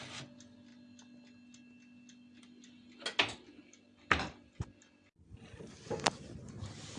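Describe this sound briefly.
Soft swishing strokes of a silicone pastry brush on rolled lavash on a baking tray, over a low steady hum.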